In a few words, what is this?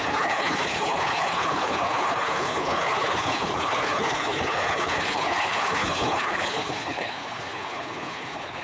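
train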